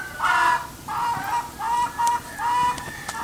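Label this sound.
chicken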